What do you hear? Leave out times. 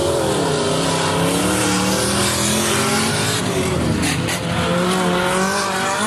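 Several stock car engines running and revving at once as cars race past, their pitches rising and falling over one another.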